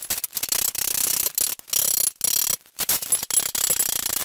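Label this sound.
hammer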